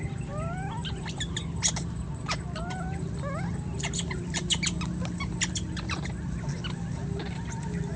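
Baby monkeys calling with short, rising, high-pitched coos, and a quick run of sharp squeaks or chirps in the middle of the clip, over a steady low rumble.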